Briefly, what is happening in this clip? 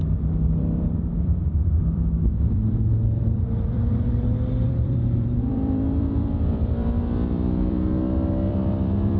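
BMW 1 Series Coupe engine and exhaust held at steady revs outside the car.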